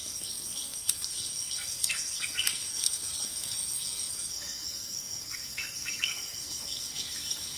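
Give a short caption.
Jungle insects trilling in a high, rapidly pulsing, steady chorus, with short bird chirps and a few sharp clicks.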